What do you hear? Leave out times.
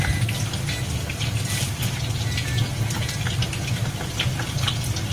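Water poured from a plastic measuring jug into a bowl of grated daikon and dipping sauce, over a steady low hum and scattered light crackling.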